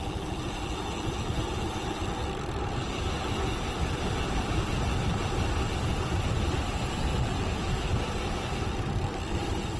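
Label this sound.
wind noise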